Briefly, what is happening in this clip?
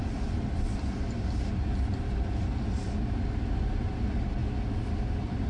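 Steady engine and road noise heard from inside a moving vehicle's cabin.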